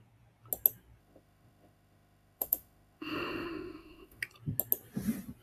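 A handful of sharp, isolated clicks, spaced a second or two apart at first and coming closer together near the end. A short, soft vocal murmur or breath comes a little past halfway.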